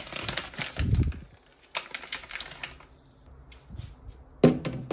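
Plastic items being moved and set down on a sink counter: rustling of a soft plastic wet-wipes pack and clicks and knocks of a plastic corner shelf, with a dull thump about a second in.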